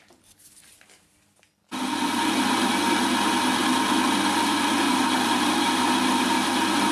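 Small hobby metal lathe running, turning down a steel shaft: a steady machine whir with a constant hum, starting abruptly about one and a half seconds in after a few faint handling clicks and rubs.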